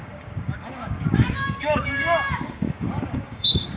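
Players calling and shouting across a football pitch, then a short, sharp whistle blast near the end, typical of a referee's whistle stopping play.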